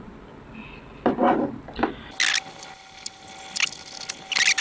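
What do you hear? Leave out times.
Precision screwdriver turning small screws into a 2.5-inch drive's mounting tray.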